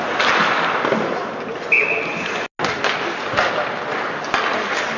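Ice hockey play in an arena: skates scraping the ice and sticks and puck knocking, over a steady murmur of voices. About two seconds in comes a short, high, steady tone, and the sound cuts out for an instant just after it.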